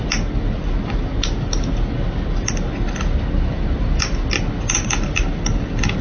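A cluster of head lice being crushed under a thumbnail: a dozen or so small sharp clicks and pops, irregularly spaced and coming faster in the second half.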